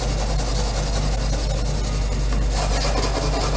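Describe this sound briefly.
Pencil lead scratching on paper in hatching strokes.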